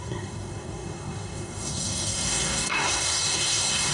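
Cooking oil heating in a steel pot starts to hiss and sizzle about two seconds in, with a single sharp click or pop about a second later.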